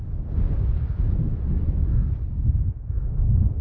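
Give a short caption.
Strong wind buffeting the microphone: a heavy low rumble that surges and eases in gusts.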